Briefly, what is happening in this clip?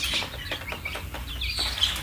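A flock of young chicks cheeping continually with many short, overlapping high calls, mixed with scattered sharp clicks and taps as they peck at a grain feed tray, over a steady low hum.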